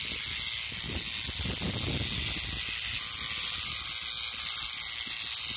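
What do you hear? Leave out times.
Corded electric hair clipper running steadily as it cuts through a dog's thick, matted coat.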